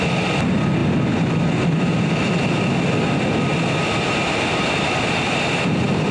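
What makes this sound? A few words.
jet engine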